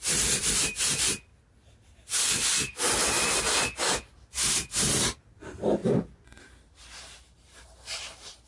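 Compressed air hissing out of an HVLP spray gun in several short blasts as the trigger is pulled, the longest lasting about three seconds. Near the end, only faint rustling of masking tape and paper being pressed down.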